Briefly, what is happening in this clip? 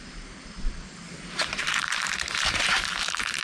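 Cardboard and plastic packaging being torn open and crinkled by hand.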